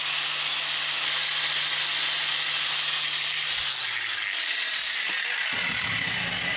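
Corded angle grinder running against a block of wood held in a vise, grinding it to shape. About three and a half seconds in it is switched off and its motor winds down, falling in pitch, followed by a few low knocks of handling near the end.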